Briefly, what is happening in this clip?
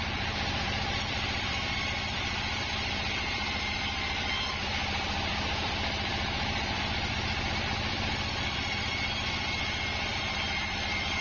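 Sawmill sawing machine running steadily as wadang wood planks are fed through it. It makes a constant mechanical drone with a low hum and no pauses.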